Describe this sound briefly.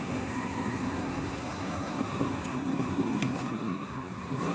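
Hyundai tracked excavator working a harvester head: the diesel engine runs steadily under hydraulic load, its pitch shifting a little as the head grips and feeds tree trunks. Scattered short knocks and cracks of wood come through.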